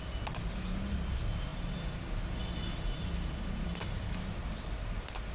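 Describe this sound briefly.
Sharp clicks of a computer mouse and keyboard at irregular intervals, about twenty in all, over a low steady hum.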